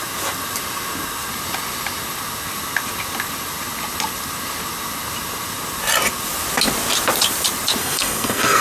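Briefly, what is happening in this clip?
Propane heater-stove burner hissing steadily.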